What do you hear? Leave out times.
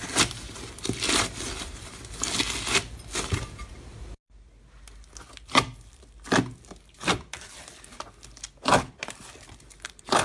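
Slime kneaded and pressed by hand.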